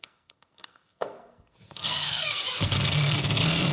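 Cordless DeWalt 18 V impact driver driving a screw into plasterboard, starting about two seconds in and running for about two seconds, getting heavier for the last second. A faint knock comes before it.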